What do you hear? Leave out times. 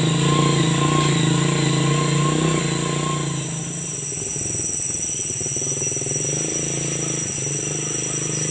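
Small motorcycle engine running while hauling a load of oil palm fruit bunches.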